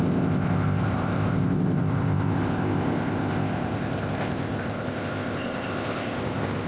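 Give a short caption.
Diesel pickup truck engine running hard and steady at high revs while the truck drags a weight-transfer sled through dirt.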